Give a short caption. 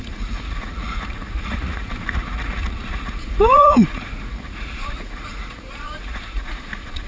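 Mountain bike rolling over a dirt forest trail, heard from a camera on the bike or rider: a steady low rumble of wind on the microphone and tyres, with the bike rattling and a few sharp knocks over bumps.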